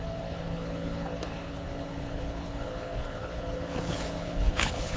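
Steady motor hum made of several even, unchanging tones. About four seconds in, rustling comes in with a sharp click near the end.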